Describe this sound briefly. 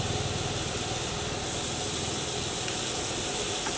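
Shredded cabbage and greens sizzling on a large, hot flat wok with a steady hiss, over a low hum.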